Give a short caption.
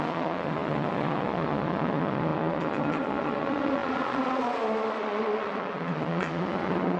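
Racing car engines running in the pit lane and on the track.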